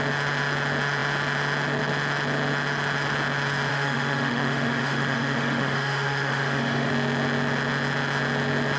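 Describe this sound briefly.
Motorcycle engine running at a steady cruising speed, a constant drone that holds one pitch, with a steady hiss of wind and road noise.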